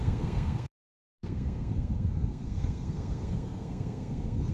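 Wind buffeting the microphone over the wash of surf breaking on a sandy beach. The sound drops out completely for about half a second, about a second in.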